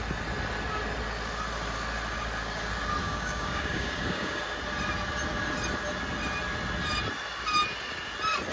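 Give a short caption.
Tractor running steadily while pulling a MULTI-drill ND-60T seed drill through a planting pass, with short metallic squeaks and clanks from the drill.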